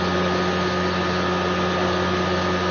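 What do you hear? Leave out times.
Steady electrical hum with a faint high-pitched whine over a soft background hiss.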